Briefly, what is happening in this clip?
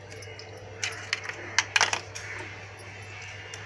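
Blue crabs being cleaned by hand: scattered sharp clicks and cracks of crab shell.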